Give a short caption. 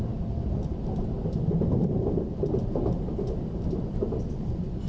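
Inside an MTR East Rail Line SP1900 (IKK-train) electric multiple unit on the move.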